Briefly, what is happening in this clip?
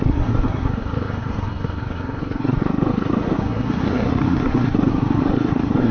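Adventure motorcycle engine running under way on a dirt track, heard from the rider's seat.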